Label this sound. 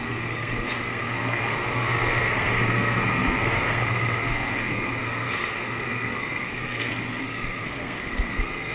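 machinery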